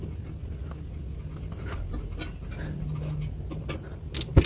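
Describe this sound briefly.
Socket and ratchet being fitted onto a brake caliper bolt to tighten it: scattered light metallic clicks and clinks.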